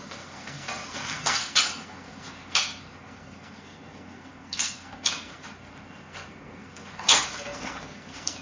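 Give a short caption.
Utility knife cutting a thin yellow sheet on a vinyl floor, with irregular scrapes, clicks and taps as the cut strips are handled and set down.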